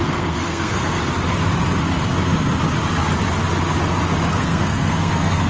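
Maxxi Bimo 102 rice combine harvester running steadily while harvesting: a low engine hum under a loud, even rushing of threshing machinery.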